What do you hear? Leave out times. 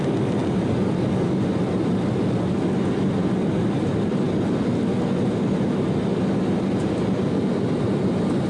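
Cabin noise inside an Embraer 190 airliner in flight: the steady, deep drone of its wing-mounted GE CF34-10E turbofan engines blended with rushing air, unchanging throughout.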